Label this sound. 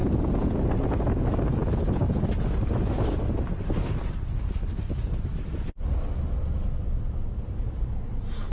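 vehicle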